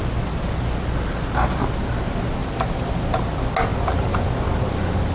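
Scattered light clicks and metal taps from a steel hard-drive cage with the drive mounted in it, handled and tilted on a wooden table; about six short ticks, the sharpest about three and a half seconds in.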